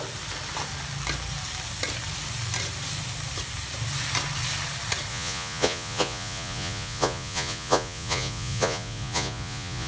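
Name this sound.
stir-frying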